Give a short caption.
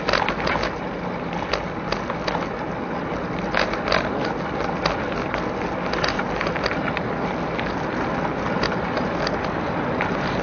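Bicycle tyres rolling over a gravel path, heard through a bike-mounted camera: a steady rumbling hiss of tyres and vibration, broken by many sharp clicks and knocks as the bike jolts over stones and bumps.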